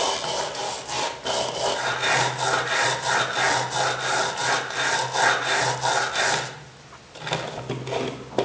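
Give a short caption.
Small steel wire brush scrubbing rust off an old iron areca nut cutter in rapid back-and-forth strokes.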